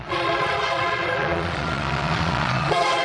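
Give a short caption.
Union Pacific SD9043MAC locomotive horn sounding the grade-crossing signal, long, long, short, long. The pitch drops on the short blast as the locomotive goes by, and the last long blast is lower. A loud, steady rumble of the passing locomotives and autorack cars.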